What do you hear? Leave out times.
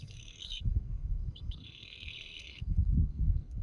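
Featherless nestling bird calling.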